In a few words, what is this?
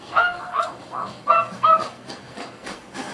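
shopping cart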